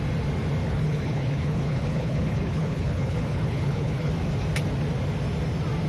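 Steady cabin noise of a Boeing 777 in flight: a low, even rumble of engines and airflow. A brief click about four and a half seconds in.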